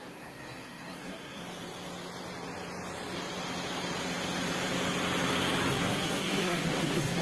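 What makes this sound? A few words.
engine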